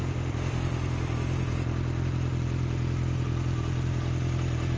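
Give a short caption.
Kawasaki ZX-6R inline-four idling steadily through a Delkevic slip-on silencer. After a sharp click, it is revved in a few quick throttle blips that rise and fall in pitch.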